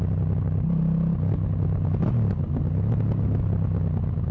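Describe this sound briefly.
Motorcycle engine and exhaust heard from on the bike, the revs rising and falling through repeated gear changes.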